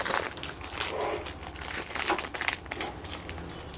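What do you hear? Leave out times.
Crinkling and light clicking as bangles are handled and passed over for showing.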